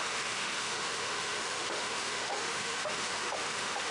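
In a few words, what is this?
frying food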